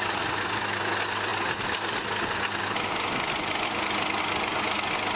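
Old crawler bulldozer's engine idling steadily.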